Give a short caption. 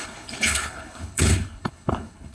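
Old fuel-tank sending unit being worked out of the opening of a drained metal fuel tank: faint scraping and a few light clicks.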